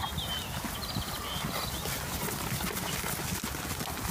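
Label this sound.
horse hooves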